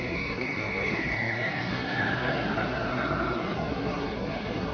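Distant military aircraft engine overhead: a thin high whine that, about a second in, slides gradually lower in pitch over a steady low rumble.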